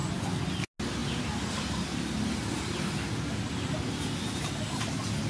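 Wet handling of frog meat in a metal bowl, with small splashes and clicks over a low steady background hum. Birds call outdoors, and the sound drops out briefly about half a second in.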